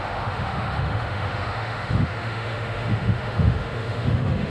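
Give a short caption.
Tractor engines running steadily while a tractor-drawn round baler works the hay, the engine note shifting a couple of times.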